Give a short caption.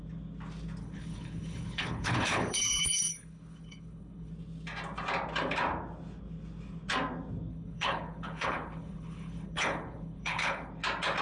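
Hand wrench clinking and knocking against steel bolts and brackets while bolts are snugged up, in irregular clusters of short sharp hits.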